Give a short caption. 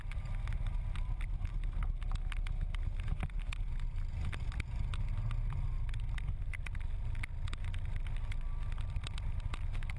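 Harley-Davidson V-twin motorcycle being ridden at road speed in heavy rain: a steady low engine rumble under constant wind noise and the hiss of a wet road, with raindrops hitting the camera as many small clicks.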